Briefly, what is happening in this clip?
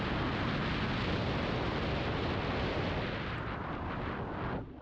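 Wind rushing over a helmet-mounted camera's microphone together with mountain-bike tyres rattling over gravel and rocks during a fast downhill run.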